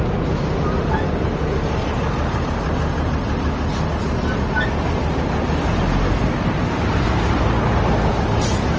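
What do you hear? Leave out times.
Road traffic noise.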